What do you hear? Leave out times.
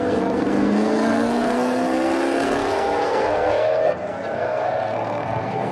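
Forced-induction engine of a fourth-generation Chevrolet Camaro drag car at full throttle down the strip.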